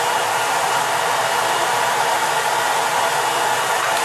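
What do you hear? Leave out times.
Metal lathe running, its carbide grooving tool cutting grooves into a spinning aluminium cylinder.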